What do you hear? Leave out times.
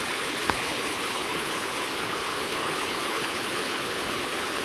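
Steady rushing of a small stream running over loose stones and rubble left by a landslide.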